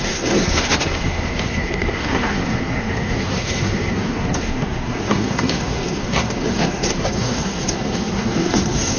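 Pigeons cooing softly near the start, with a few light taps scattered through, while grain is put out for them on paving.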